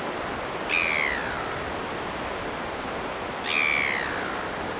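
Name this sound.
gull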